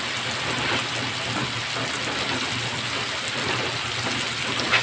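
Pork pieces frying in oil in a wok: a steady sizzling hiss that cuts off suddenly near the end.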